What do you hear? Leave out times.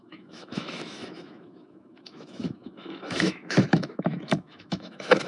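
Handling noise: scraping and rustling.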